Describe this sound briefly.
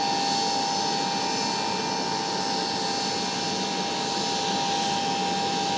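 Steady mechanical whine holding one constant tone over a hiss, with no change in pitch or level.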